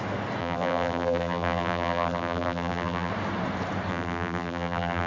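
Old Cat 4 copper data cable overloaded with heavy current, its insulation sizzling as it smokes and burns off, with a steady low hum underneath.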